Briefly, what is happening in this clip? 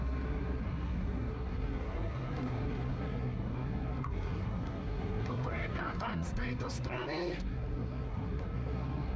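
New Holland CX combine's diesel engine idling steadily, with a couple of sharp metal clicks as the corn header's drive shafts are connected.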